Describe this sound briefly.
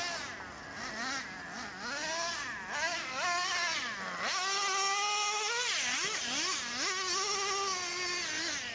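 Traxxas Revo 3.3 RC truck's two-stroke nitro engine revving up and down in a high, wavering whine as the truck is driven over dirt jumps.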